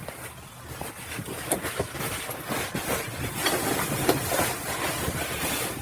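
Two dogs play-fighting: irregular scuffling with many scattered clicks and knocks from their paws on the concrete floor and the beanbag.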